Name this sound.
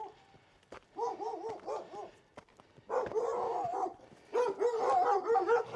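dog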